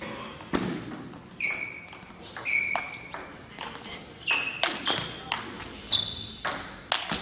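Table tennis rally: the ping pong ball is struck back and forth off the bats and table about twice a second. Each hit is a sharp click with a short high ringing ping.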